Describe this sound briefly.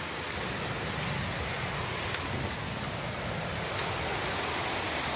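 Heavy storm surf breaking against a seawall and washing over a flooded patio.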